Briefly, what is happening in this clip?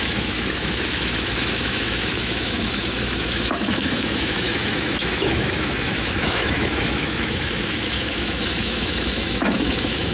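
Wild boar pork sizzling steadily as it browns in hot oil in a cast-iron pot. Scattered clinks and scrapes of a spatula knock against the pot as pieces are lifted out and turned.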